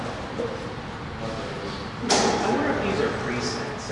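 Indistinct speech in a room, with a sudden sharp noise a little over two seconds in, followed by more voice.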